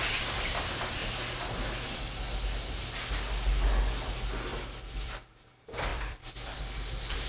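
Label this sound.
whiteboard eraser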